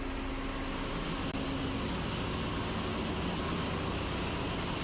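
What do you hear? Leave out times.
Loud, steady machinery noise of a tanker ship's engine room: running engines and auxiliary machinery making a constant low hum with a faint steady tone over it.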